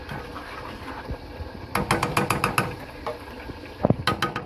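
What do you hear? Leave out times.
A spoon stirring thick cheese dip in a skillet, scraping and clicking against the pan.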